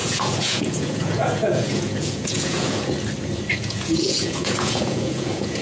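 Wooden spoon stirring macaroni salad in a plastic bowl: faint soft scrapes and squelches of the mixture, with a sharp knock at the very start. A few short, faint vocal sounds in the background.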